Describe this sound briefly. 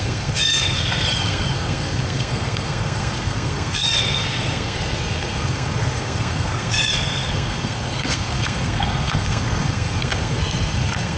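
Monkeys swimming through a shallow flooded pond.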